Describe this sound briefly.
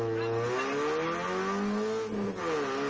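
Opel Astra GSi rally car's engine heard from inside the cabin under hard acceleration. The revs hold for a moment.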